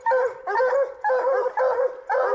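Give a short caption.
Coonhounds barking at a tree they have treed on: a fast, unbroken run of overlapping barks from more than one dog, the treeing chop that tells hunters the hounds have a raccoon up the tree.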